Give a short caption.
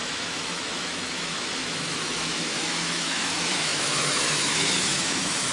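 John Deere 4955 super stock pulling tractor's turbocharged diesel engine running flat out under load as it drags the weight sled, with a high steady whistle over the engine noise.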